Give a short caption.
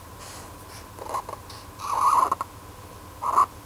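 A pen scratching across paper in short drawing strokes, with scattered sharp taps and clicks.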